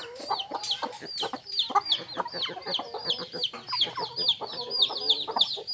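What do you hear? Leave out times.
Village chickens clucking.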